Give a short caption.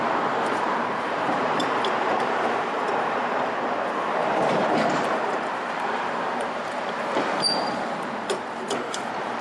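Light metallic clicks and clinks of a car's rear sway bar bushing bracket being hooked back onto its mount by hand, over a steady background noise.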